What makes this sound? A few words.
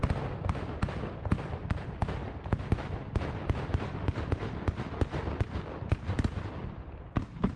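salute gun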